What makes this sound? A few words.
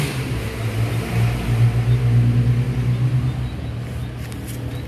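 vehicle engine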